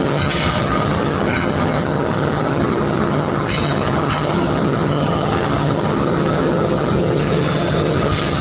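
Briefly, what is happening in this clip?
Factory machinery running with a steady hum and a thin high tone, with scattered sharp metal knocks.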